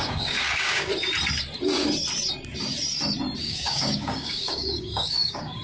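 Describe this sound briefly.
Domestic pigeons cooing, low repeated coos, over steady high chirping.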